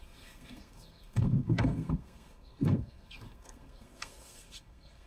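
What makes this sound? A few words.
metal clanks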